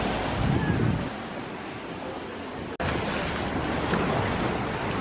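Small ocean waves breaking and washing up the sand in a steady hiss of surf, with a momentary drop-out about three seconds in.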